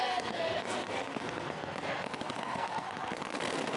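Many fireworks bursting at once: a dense, continuous run of rapid crackling and popping from the shells and crackling stars.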